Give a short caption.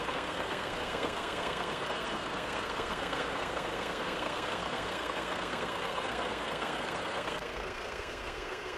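Heavy diesel engines of a small crawler bulldozer and a stuck dump truck running during a cable tow.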